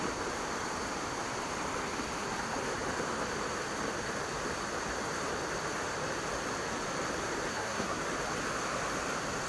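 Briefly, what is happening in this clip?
Shallow, rocky river rushing over rapids.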